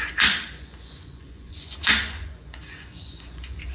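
Kitchen knife cutting through a green bell pepper (capsicum) and striking a wooden cutting board: two sharp cuts about a second and a half apart, then a few fainter cutting sounds near the end.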